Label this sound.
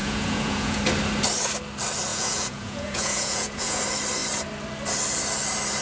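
spray can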